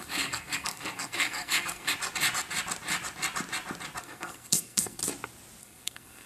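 A coin scraping the latex coating off a scratch-off lottery ticket in quick back-and-forth strokes, several a second, with a few sharper scrapes about four and a half seconds in before it stops.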